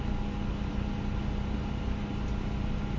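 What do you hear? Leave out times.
Steady low hum with an even hiss, unchanging throughout: background room noise.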